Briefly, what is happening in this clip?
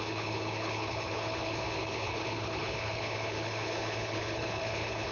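Backpack two-stroke mist-blower engine running steadily at high speed, blowing fish feed out through a long plastic pipe.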